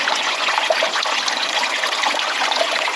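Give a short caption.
Water running in a mountain stream: a steady rushing trickle with small splashes.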